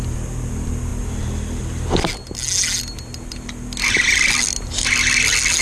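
Spinning reel being cranked as a hooked bass is reeled in to the boat, with a steady low hum underneath. A sharp knock comes about one and a half seconds in, and bursts of rushing, whirring noise follow.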